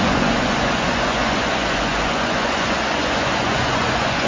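Steady, even rushing noise with no distinct events, like water or wind.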